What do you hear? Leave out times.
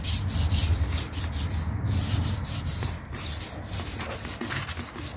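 Scouring pad scrubbing a wet porcelain toilet bowl with muriatic acid, a run of quick back-and-forth rubbing strokes as mineral and rust stains are scoured off.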